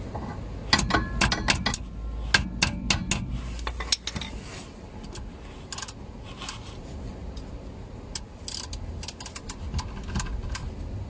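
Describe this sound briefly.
Hand ratchet with a hex bit socket loosening a plug on a 4x4's transfer case.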